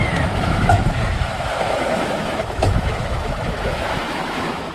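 Wind buffeting the microphone over the rush of waves and the bow wave of a sailboat under sail in choppy seas, with no engine running. Two sharp knocks, about a second in and about three seconds in.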